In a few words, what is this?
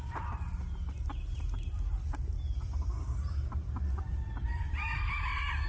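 rooster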